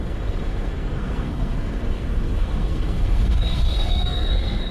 Soundscapes > Urban
Inde cars klaxons far away
In Jaipur, India,9PM 08/08/2016 Cars klaxons and a man sing far away